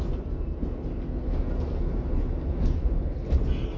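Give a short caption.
Volvo BZL battery-electric double-decker bus driving along, heard from inside the passenger cabin: a steady low rumble of the moving bus with scattered clicks and rattles from the interior fittings.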